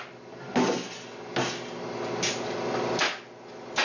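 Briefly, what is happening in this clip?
Pneumatic staple gun firing staples into the wooden sides of a bee hive box.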